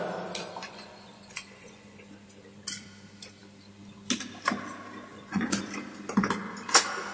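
Scattered light clicks and rustles of insulated electrical wires being handled and pushed through a PVC conduit junction box, about a dozen small irregular ticks, busier in the second half.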